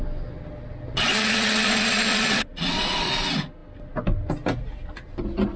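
DeWalt cordless drill spinning up and running in two bursts, about a second and a half and then about a second long, its pitch falling away as the second one stops. A scatter of light clicks and taps follows.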